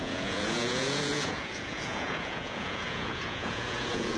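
Motocross bike engine revving, rising in pitch for about a second near the start, over a steady rushing noise.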